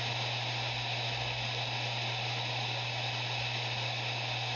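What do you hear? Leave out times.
Maxtor MaXLine Plus II 250 GB 7200 RPM hard drive spinning steadily: a constant low hum at the spindle's rotation rate under an even airy whir, with no seek clicks.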